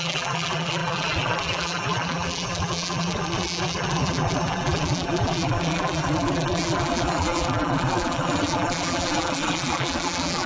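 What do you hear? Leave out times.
An Airbus A319-111's two CFM56-5B turbofan engines running at taxi idle as the airliner taxis past: a steady jet hum with faint steady whistling tones.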